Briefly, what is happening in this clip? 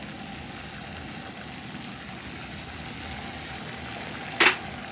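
Food sizzling as it fries in a pan.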